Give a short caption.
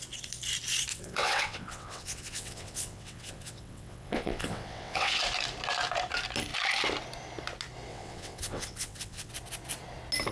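Small metal differential gears and parts clinking and rattling against a glass tub of solvent as they are scrubbed and fished out by hand. The clatter comes in three bunches of quick clicks, with quieter stretches between.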